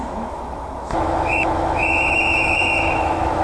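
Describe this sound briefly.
A 'Tango no Umi' diesel railcar standing at the platform with its engine idling in a steady drone.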